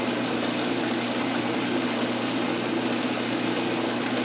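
Metal lathe running steadily with the chuck spinning: an even motor and drive hum with a steady whir.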